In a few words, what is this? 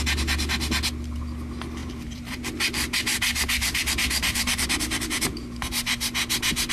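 sanding stick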